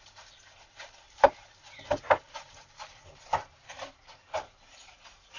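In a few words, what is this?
utensils on bowl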